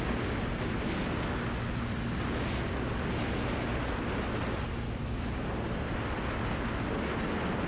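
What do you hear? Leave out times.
Honda CB300 single-cylinder engine running steadily at high road speed, a constant engine drone under wind noise on the microphone.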